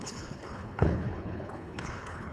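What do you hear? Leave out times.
Table tennis ball in a long rally.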